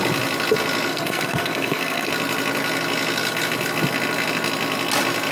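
Hot-air desoldering station running steadily, its air blowing with a faint hum beneath. Two short sharp clicks come about half a second in and again under a second later.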